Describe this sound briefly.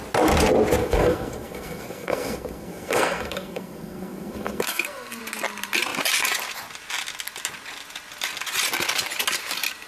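Hobby knife scoring a thin clear plastic RC car body, with scattered scrapes, clicks and crackles as the blade drags and the flexible shell is handled.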